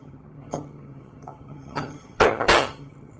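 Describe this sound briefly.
Metal clinks and knocks of an open-end wrench on the fittings as a thermal relief valve is threaded onto a pressure washer pump: scattered sharp clicks at irregular intervals.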